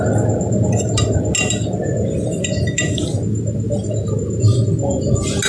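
A metal spoon clinking against a glass plate of rice, a few sharp separate clinks with the loudest near the end, over a steady low background hum.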